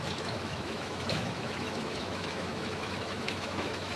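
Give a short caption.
Chicken afritada in tomato sauce simmering in a wok, a steady bubbling sizzle.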